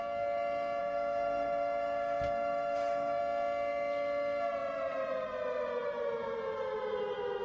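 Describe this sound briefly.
Motor-driven civil-defense siren wailing a tsunami warning, sounding two notes at once.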